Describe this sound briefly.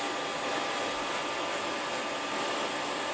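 Bokö milling machine running under power: a steady mechanical running noise from its spindle drive and gearing, with a faint steady whine throughout.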